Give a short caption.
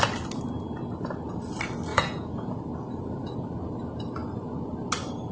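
Scattered clicks and knocks from a First Gear die-cast model front-loader garbage truck worked by hand: its small toy container and lift arms tap and clack against the model, over a steady low room hiss.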